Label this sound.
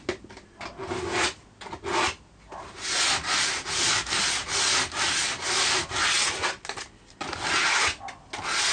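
sandpaper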